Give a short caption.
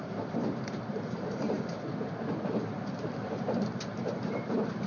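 Inside a moving 485 series electric train: steady rolling and running noise of the car, with repeated clacks as the wheels pass over rail joints.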